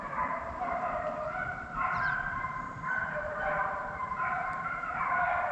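A pack of hunting hounds baying faintly, several voices overlapping without a break: the dogs are running a deer's scent on a drive.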